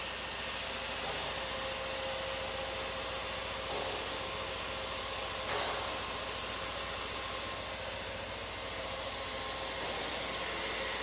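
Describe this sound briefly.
Machinery of an HDPE pipe extrusion line running: a steady mechanical noise with a constant high whine, and a few faint knocks now and then.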